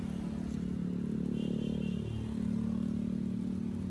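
Motorcycle engine running close by, a steady low drone whose pitch dips and climbs again about two seconds in.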